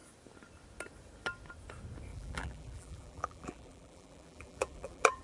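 Stainless-steel thermos flask being opened by hand: scattered clicks and small metallic clinks as the cup and stopper come off. A louder clink near the end rings briefly.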